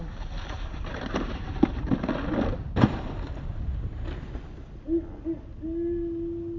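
Snowboard scraping and sliding through snow, with a couple of sharp knocks from the board about one and a half and two and a half seconds in. Near the end a pitched tone sounds twice briefly and then holds for over a second.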